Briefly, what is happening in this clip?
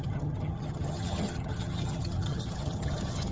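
Steady low hum inside a car's cabin.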